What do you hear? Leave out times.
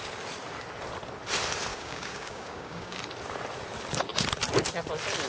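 Footsteps in dry leaf litter and twigs, an irregular run of rustles and crunches, with bumps and rubbing from the handheld camera.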